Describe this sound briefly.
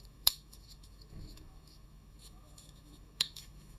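A few short, sharp clicks from a freshly set brass snap fastener on a leather strap being pressed shut and pulled open.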